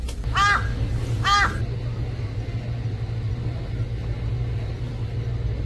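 A crow cawing twice in quick succession, about a second apart, over a steady low rumble.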